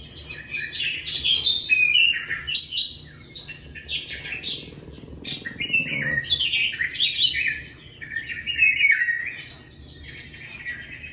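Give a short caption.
Songbirds chirping and twittering from a nature video playing through the TV speakers: rapid runs of short high chirps with a few brief lulls.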